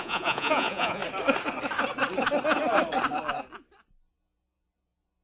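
A man laughing, with short snickering breaths, stopping abruptly about three and a half seconds in.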